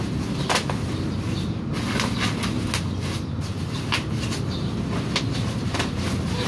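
Handling of a cardboard box and its thick packaging wrap: rustling, with scattered sharp crackles and taps, several of them loud.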